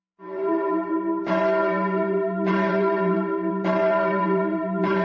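A single church bell tolling, struck five times at an even pace of roughly one stroke a second, each stroke ringing on into the next. It starts about half a second in after a brief silence.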